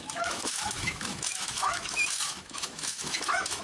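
A Belgian Malinois biting a decoy in a bite suit: short high-pitched yips and whines from the dog, mixed with sharp cracking clacks of the decoy's split bamboo stick and scuffling against the suit.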